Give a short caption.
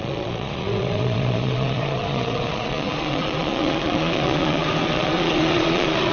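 VW Golf GTI Mk8's 2.0-litre turbocharged four-cylinder under full throttle on a chassis dyno.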